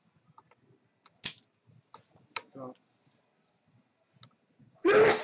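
Clay poker chips clicking against each other on the table in light, scattered clicks, with a couple of sharper clacks about one and a half and two and a half seconds in. Near the end comes a short, loud burst from a person.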